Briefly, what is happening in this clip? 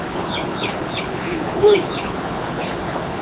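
Chickens clucking amid short high bird chirps that come a few at a time.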